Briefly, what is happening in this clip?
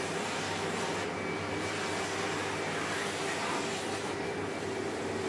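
Canister vacuum cleaner running steadily with a constant high motor whine, its crevice nozzle sucking dust out of a wall socket box, with a few brief clatters of the nozzle.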